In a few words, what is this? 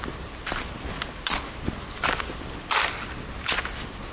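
footsteps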